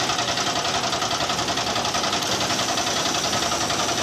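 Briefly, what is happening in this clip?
Plastic moulding machine running with a steady mechanical clatter and hum.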